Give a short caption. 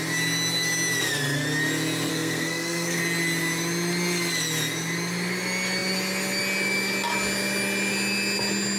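Centrifugal juicer motor running with a loud whine as celery stalks are pushed down the feed chute.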